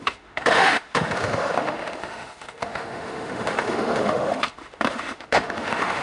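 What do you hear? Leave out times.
Skateboard wheels rolling on concrete, broken by sharp clacks of the board popping and landing.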